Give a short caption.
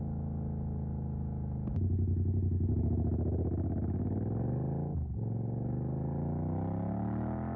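Yamaha MT-07's parallel-twin engine, with the dB killer removed from its exhaust, running under way. It holds steady for long stretches and revs up several times, with sharp breaks and drops in pitch between, as at gear changes.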